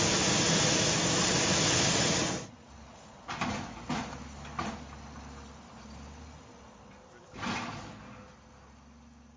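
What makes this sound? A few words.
balloon burner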